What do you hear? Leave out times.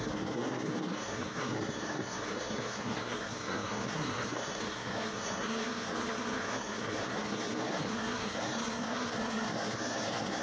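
Sheet ice crunching and crackling as a tugboat's hull breaks through it: a dense crackle that swells now and then and grows louder as the boat draws near.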